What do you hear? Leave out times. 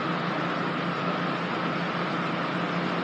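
Steady room hum and hiss with a constant low drone.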